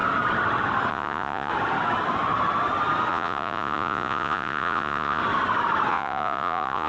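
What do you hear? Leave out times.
Several emergency-vehicle sirens wailing at once, their pitches rising and falling and overlapping one another, over a steady broad haze of city noise.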